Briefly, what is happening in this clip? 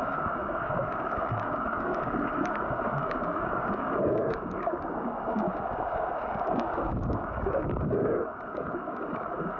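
Muffled underwater noise picked up by a waterproof compact camera's built-in microphone while moving over a shallow reef: a steady dull hiss of water.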